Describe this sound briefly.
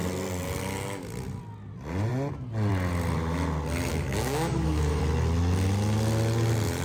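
Stock demolition-derby car engines revving hard and falling off again and again as the cars reverse and ram each other.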